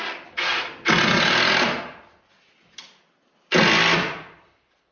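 Cordless power driver running in several short bursts, driving screws through shims into a door jamb, with a click between runs.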